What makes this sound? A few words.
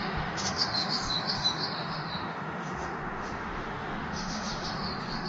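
bird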